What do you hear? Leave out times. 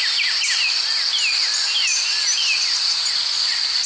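A steady, high-pitched insect drone with songbirds calling over it: short repeated sweeping notes and two quick trills.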